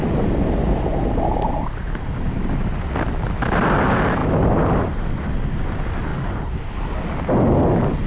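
Wind buffeting the camera microphone at skating speed, over the rumble of inline skate wheels rolling on rough, cracked asphalt. The noise swells in three surges, near the start, around the middle and near the end.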